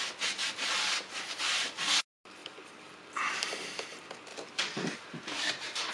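A cloth rubbing quick back-and-forth strokes over the glued end grain face of a clamped wooden cutting board, wiping off glue squeeze-out. After a brief cut to silence about two seconds in, fainter knocks and rubs follow as the clamped board is handled.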